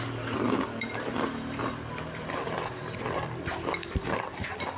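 Close-up eating sounds: chewing chicken noodles with wet mouth clicks, and bamboo chopsticks knocking and scraping in a ceramic bowl, heard as an irregular run of small clicks with a faint steady hum underneath.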